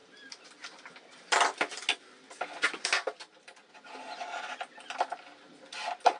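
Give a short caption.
Hand tool scraping and clicking against a papered wall: irregular short scrapes mixed with sharp taps and small metallic clinks.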